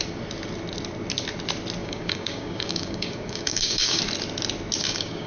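Small clicks and light plastic crinkling as a smartwatch's charging cable is handled and freed from its wrapping, with a louder cluster of crackles a little past the middle.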